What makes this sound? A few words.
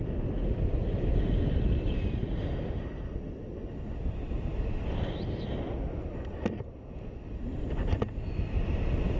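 wind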